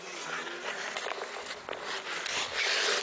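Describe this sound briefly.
Ice skate blades scraping and carving on thin, clear lake ice, with many sharp clicks and taps scattered through. A hissing scrape.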